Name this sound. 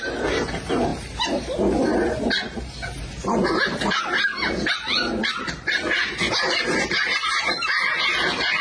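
puppy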